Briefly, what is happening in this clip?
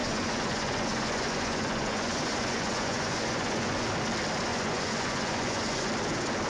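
Coast guard helicopter hovering overhead during a winching drill: very loud, steady rotor and turbine noise that does not let up.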